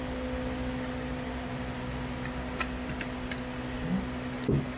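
A steady low electrical hum with a few faint ticks, then a single sharp thump about four and a half seconds in, like a container being knocked or set down on the table.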